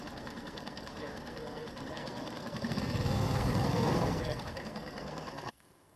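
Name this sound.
outboard motor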